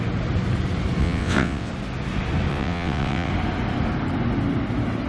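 Diesel multiple unit's engines running steadily as the railcar pulls slowly away, with a single sharp click about one and a half seconds in.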